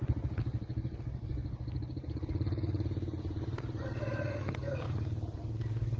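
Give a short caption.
Motorcycle engine running steadily, a continuous low hum with rapid pulsing.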